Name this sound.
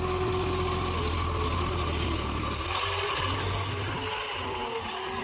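tractor engine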